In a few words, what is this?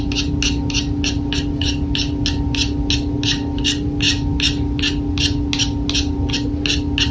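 pastel scraping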